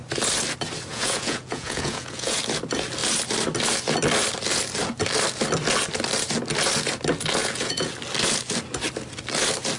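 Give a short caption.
Thick blue slime being squeezed and kneaded by hand in a glass bowl, giving a dense, uneven run of crackling pops and squelching clicks as air pockets burst.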